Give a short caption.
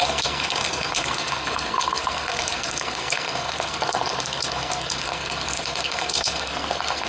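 Wine dripping and splashing onto a plaster-bandage goblet and into the puddle below it.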